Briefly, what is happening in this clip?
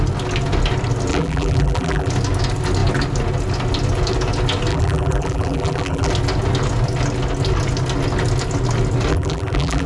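Hands working in a stainless steel sink with small clicks and rubbing.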